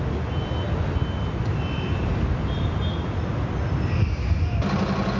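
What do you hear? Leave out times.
Outdoor vehicle noise: engine running.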